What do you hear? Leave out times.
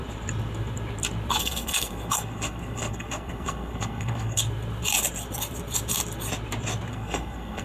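Close-miked eating sounds: fingers picking through rice and fish on a plate.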